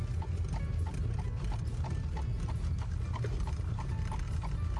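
A horse trotting, its hooves clip-clopping on the paved road in a quick, even rhythm, heard from inside the horse-drawn buggy over a steady low rumble from the rolling buggy.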